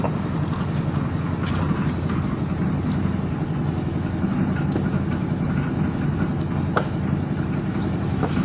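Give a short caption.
A motor running steadily with a low hum.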